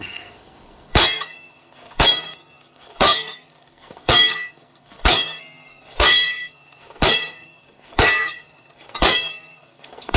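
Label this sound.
pistol gunshots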